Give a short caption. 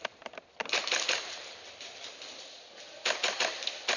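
Airsoft guns firing in short bursts of sharp cracks: a few light clicks.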